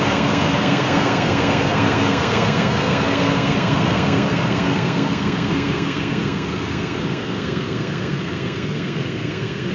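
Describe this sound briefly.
A tractor running while it tows an Agrofrost Frostbuster gas-fired hot-air frost-protection machine: a steady, noisy machine sound with a constant engine hum.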